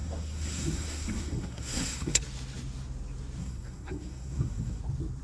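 Electric trolling motor humming steadily as it holds and steers the boat, with light knocks on the aluminium boat and one sharp click a little over two seconds in.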